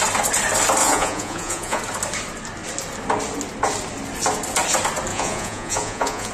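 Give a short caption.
Cockatiels eating seed from a dish in a metal tray: a busy patter of pecking and seed-cracking clicks, with a few short chirps.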